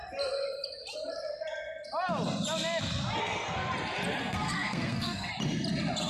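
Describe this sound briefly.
Basketball bouncing on a hardwood gym floor during play, with voices from players and onlookers echoing in a large gym.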